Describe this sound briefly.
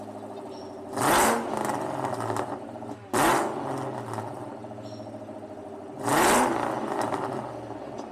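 A twin-turbo Coyote 5.0 V8 in a 2012 Mustang, running through long-tube headers and straight pipes, idles with three quick throttle blips.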